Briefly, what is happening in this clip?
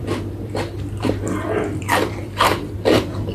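Close-miked mouth sounds of eating biryani rice by hand.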